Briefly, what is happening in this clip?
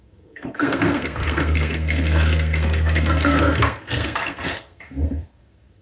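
Sewing machine stitching.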